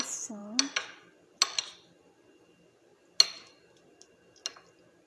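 Knife blade clinking against a ceramic plate while slicing boiled eggs: about four sharp separate taps spread over several seconds, the loudest about halfway through.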